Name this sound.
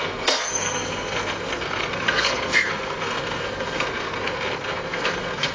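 lathe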